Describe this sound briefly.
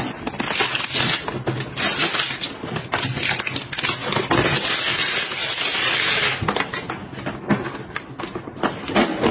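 Clear plastic shrink wrap crinkling and crackling as it is peeled off a paperboard box.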